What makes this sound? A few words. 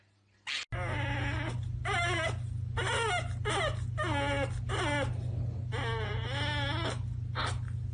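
dog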